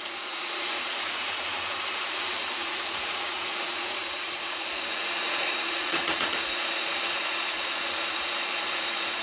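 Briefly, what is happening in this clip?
Ufesa electric stand mixer running steadily with a constant hum.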